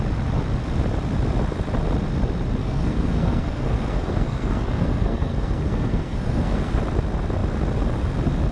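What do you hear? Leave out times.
Paramotor in flight: a steady drone from its engine and propeller, mixed with wind rushing over the microphone.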